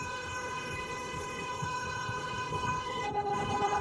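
Car horns: one horn holds a long steady blast, then about three seconds in a different, lower-pitched horn takes over, pulsing rapidly.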